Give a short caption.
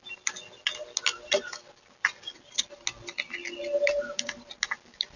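Monk parakeets feeding at a seed tray: rapid, irregular sharp clicks of beaks cracking seed shells and knocking on the feeder.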